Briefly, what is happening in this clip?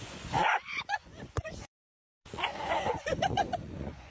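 A dog running zoomies and giving short excited yips and barks over wind and surf noise.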